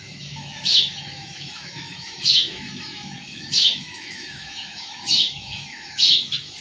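A bird chirping: about six short, high chirps, each sliding downward, one every second or so.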